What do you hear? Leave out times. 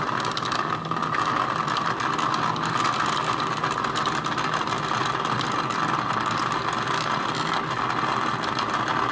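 Several HEXBUG Nano Nitro vibrating robot bugs buzzing and rattling as they skitter through plastic habitat tubes and plates.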